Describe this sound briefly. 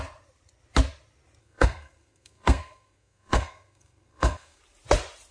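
Wooden stakes being pounded into the ground.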